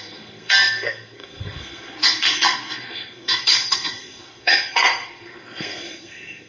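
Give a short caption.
Stainless steel pots, bowls, plates and spoons clattering and clinking as they are handled and set down, some strikes leaving a short metallic ring.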